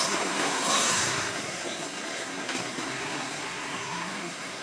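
A motor vehicle passing close by, its engine loudest in the first second and a half, over steady street-market background noise.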